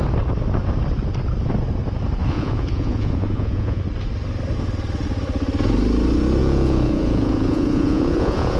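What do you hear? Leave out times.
Suzuki Djebel 250XC's single-cylinder four-stroke engine running under way, heard from on the bike. The pitch rises and falls with the throttle several times as the bike rides along a rough forest road.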